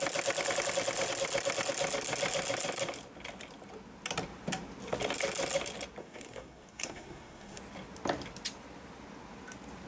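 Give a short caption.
Sewing machine stitching a seam through salwar cloth in two runs.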